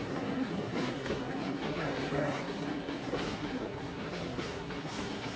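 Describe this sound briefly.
Mixed freight train setting off from sidings and rolling past, its wagon wheels clattering over the rail joints in a steady stream of knocks.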